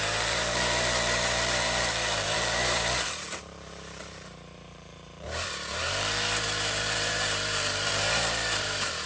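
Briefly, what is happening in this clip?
GX35-type four-stroke brush cutter engine driving a pole chainsaw attachment.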